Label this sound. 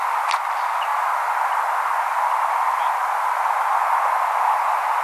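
cricket bat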